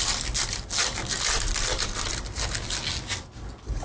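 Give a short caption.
Trading cards sliding and scraping against one another as a freshly opened stack is flipped through by hand.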